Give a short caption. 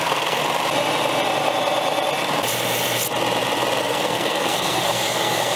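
Bench belt sander running, its abrasive belt grinding rust off a steel axe head and throwing sparks, a steady grinding hiss over the motor's hum.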